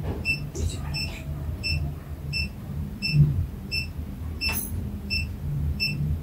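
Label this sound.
metal locator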